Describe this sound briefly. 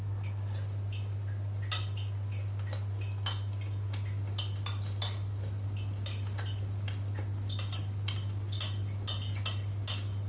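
Metal spoon clinking and scraping against a glass bowl during eating.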